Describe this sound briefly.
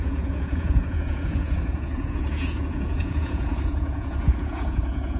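A vehicle driving over a rutted, muddy dirt road: a steady low rumble with a few scattered thumps from bumps.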